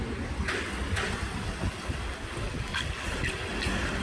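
Wind buffeting the microphone over the low sound of a car driving slowly past, with a few faint ticks.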